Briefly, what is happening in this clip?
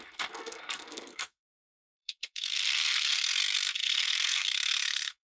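Small neodymium magnetic balls clicking and snapping together as strands of them are laid into place, with a faint rattle between clicks.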